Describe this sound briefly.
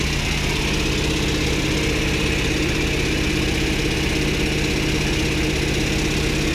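North American T-28 Trojan's radial piston engine and propeller running steadily in cruise flight, heard from inside the cockpit, with a hiss of air over it.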